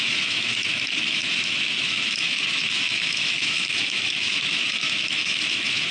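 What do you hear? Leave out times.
Freezing rain pattering steadily on a bald eagle nest: a dense, even hiss full of tiny ticks.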